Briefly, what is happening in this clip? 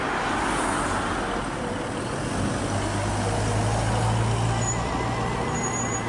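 Road vehicles driving slowly past, among them a WWII-era military truck and modern cars.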